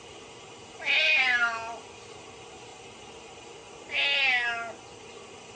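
A domestic cat meowing twice, two drawn-out calls of about a second each, roughly three seconds apart, calling for its absent owner. A steady hum runs underneath.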